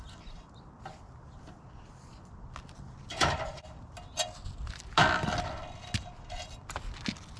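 Steady low wind rumble on the microphone with small clicks and rustles, as rope and a sheet of wire bird mesh are hauled up over the roof edge; two louder scraping rustles come about three and four and a half seconds in.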